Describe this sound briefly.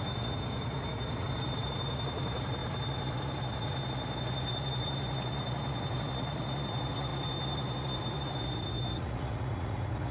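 Tractor-trailer diesel engine running at a raised idle to build air pressure, with the cab's low air pressure warning buzzer sounding a steady high tone.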